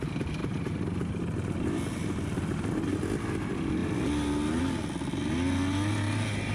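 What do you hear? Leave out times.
Suzuki TS100's two-stroke single-cylinder engine running as the dirt bike is ridden, revving up and down again and again with its pitch rising and falling.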